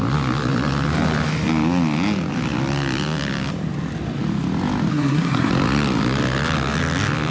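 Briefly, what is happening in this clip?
Several enduro motorcycle engines running and revving, their pitch rising and falling.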